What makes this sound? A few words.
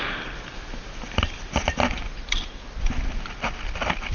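shotgun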